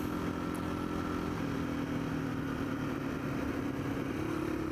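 Yamaha XT225 dual-sport's single-cylinder four-stroke engine running at a steady cruise under a rush of wind noise. The engine note steps up slightly near the end.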